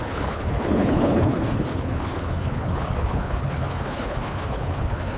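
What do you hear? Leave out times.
A large bulk carrier passing under way: a steady low rumble with the wash of its bow wave, and wind on the microphone.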